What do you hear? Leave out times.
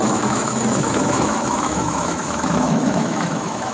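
Hornby Railroad GWR 101 class 0-4-0 OO gauge model tank locomotive running slowly along the track: a steady whir of its small electric motor and gears.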